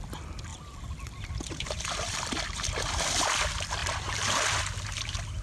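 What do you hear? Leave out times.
Bare feet splashing and squelching through shallow muddy water.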